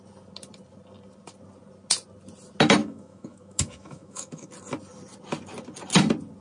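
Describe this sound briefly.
An opened metal tin of Spam being knocked and tapped against a ceramic plate and the worktop to shake the meat out.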